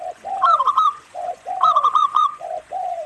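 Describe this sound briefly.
Zebra dove (local perkutut) singing: repeated phrases of quick, clipped high coos running into lower, falling coo notes, with short pauses between phrases.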